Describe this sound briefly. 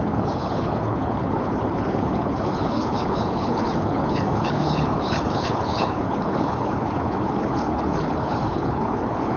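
Birds calling over a steady rumbling background noise.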